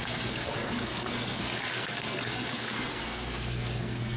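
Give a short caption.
Steady sizzle of pork chops frying in a skillet, with scattered clicks and knocks of utensils and dishes.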